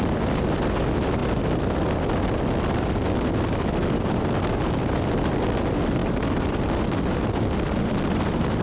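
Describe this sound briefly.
Biplane in flight: its engine and propeller run steadily under heavy wind rushing over the microphone.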